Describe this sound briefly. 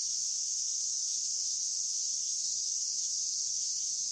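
A steady chorus of insects: an even, unbroken high-pitched buzz that holds at the same level throughout.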